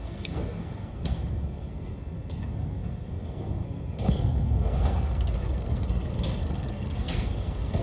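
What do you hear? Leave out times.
Hitachi ZX1000K high-reach demolition excavator's diesel engine running steadily under load, with scattered sharp metallic clanks and bangs as its Fortress FS45R shear works on steel.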